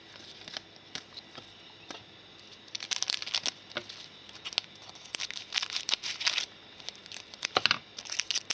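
Foil wrapper of a Donruss Soccer trading-card pack crinkling and tearing as it is opened by hand, in dense crackly bursts from about two and a half seconds in, after a few light taps of cards being handled.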